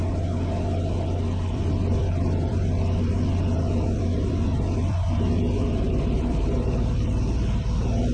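Vans RV-6A's piston engine and propeller droning steadily in the cockpit at reduced power on final approach.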